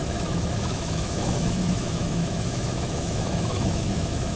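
Steady rumbling noise of strong wind buffeting a car, heard from inside the car, with a low steady hum underneath.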